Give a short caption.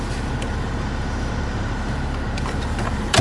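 Skoda Octavia's 1.6 TDI four-cylinder diesel engine idling steadily, heard from inside the cabin as a low hum.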